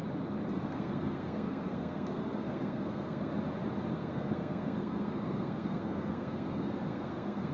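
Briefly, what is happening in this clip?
Airliner cabin noise in flight: a steady, even drone of engines and rushing air, with a faint high whine.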